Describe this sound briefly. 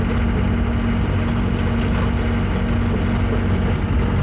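Yanmar diesel engine of a 6.2-ton JoyT5 JT5600 mini excavator running steadily under load while the machine travels in reverse on its crawler tracks over gravel.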